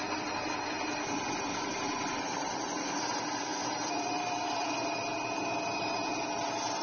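Benchtop band saw running and cutting a curve through a block of sweet chestnut wood: a steady motor hum with the hiss of the blade in the wood.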